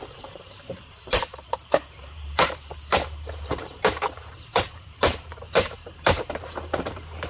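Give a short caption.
Bamboo being chopped and split with a blade.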